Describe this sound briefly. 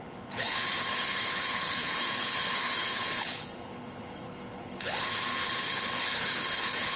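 Power drill with a step drill bit boring holes through the sealant and into the rear of the spacer bar of an insulated glass unit.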